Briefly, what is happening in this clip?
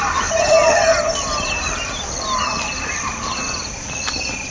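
A ewe bleating in a few calls.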